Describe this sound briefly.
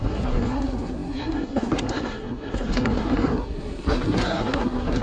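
Mountain bike descending a dirt trail: a continuous rumble of tyres on dirt and wind on the microphone, with sharp knocks and rattles as the bike goes over bumps.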